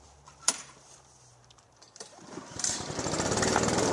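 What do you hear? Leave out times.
Walk-behind gasoline lawn mower being started.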